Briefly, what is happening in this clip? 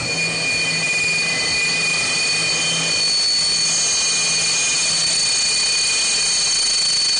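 Sukhoi Su-27 fighters' twin AL-31F turbofan engines running at taxi power as the jets roll past, a loud rush with a steady high-pitched turbine whine.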